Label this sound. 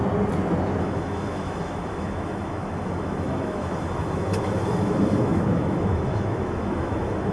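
ambient noise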